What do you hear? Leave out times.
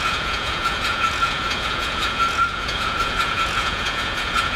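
B&W two-stroke slow-speed marine diesel main engine running at about 51 rpm and 7600 kW, heard up at its cylinder tops.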